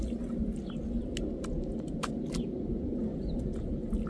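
Hand masonry work on a concrete-block wall: scattered sharp taps and scrapes of mortar being laid on the blocks, over a steady low rumble.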